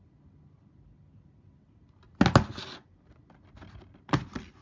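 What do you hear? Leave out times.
Plastic DVD case being handled.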